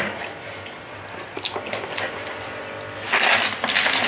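Chewing and mouth sounds of someone eating a meal by hand, with a few faint small clicks. Louder chewing noise starts about three seconds in.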